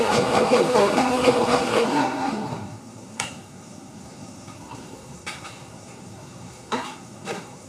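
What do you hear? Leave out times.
Electric mixer grinder running, grinding soaked urad dal into a thick paste without water, with a steady motor whine.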